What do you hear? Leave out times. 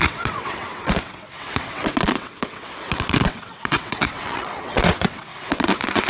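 Fireworks display.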